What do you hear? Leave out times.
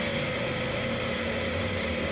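The brushed motor of a 710-watt bench drill press runs with no load, a steady whine and hum.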